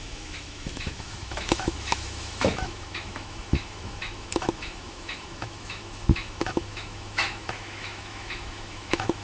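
Irregular small clicks and taps from a leopard gecko feeding on superworms at its dish, over a low hum. A plucked guitar chord starts near the end.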